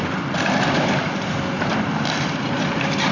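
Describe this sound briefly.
Kobelco tracked excavator running hard while its bucket tears into a wood-frame house, with repeated cracks and crashes of splintering timber and falling debris over the steady machine noise.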